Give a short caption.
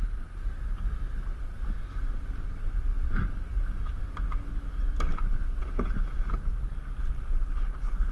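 Irregular knocks and clunks on a Hobie Outback plastic kayak and its gear, with some water splashing, as someone climbs aboard in shallow water. Under it is a steady low rumble of wind on the microphone.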